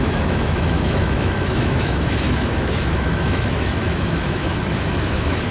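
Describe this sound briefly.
Loaded coal cars of a freight train rolling past: a steady low rumble of steel wheels on rail, with irregular clicks as the wheels pass over rail joints.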